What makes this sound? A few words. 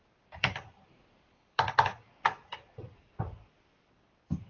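computer keyboard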